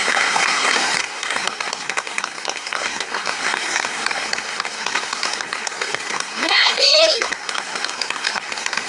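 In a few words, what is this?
audience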